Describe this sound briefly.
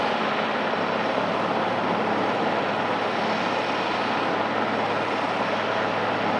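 Super Puma twin-turbine helicopter hovering: a steady rotor and turbine noise with a low hum under it, unchanging throughout.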